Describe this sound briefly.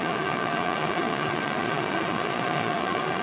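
Engine lathe running, its spindle and chuck turning a steel bar while the cutting tool takes a turning cut: a steady mechanical hum with many fixed tones.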